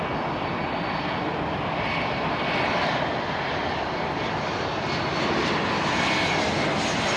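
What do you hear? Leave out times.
Bombardier Challenger twin-turbofan business jet on final approach and landing, its engine roar building as it passes.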